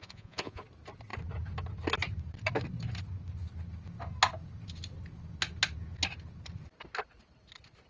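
Metal clinks and irregular clicks of a socket and ratchet on a steel bolt as the crankwalk bolt is run in, over a low rumble of handling.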